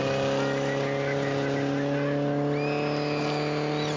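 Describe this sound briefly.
Portable fire pump's engine running flat out at high revs while it drives water through the hose lines.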